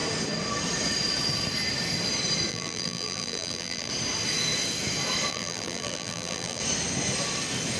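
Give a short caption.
R142 subway train running through the tunnel, heard from inside the car: a loud steady rumble of wheels on rail with high-pitched squealing held throughout.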